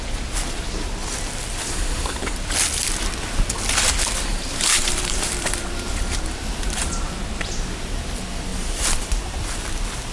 Finca Anatolia, Morrogacho, Paseo junto a la casa
Paseo por los alrededores de la casa
Grillos, Cigarras y campanas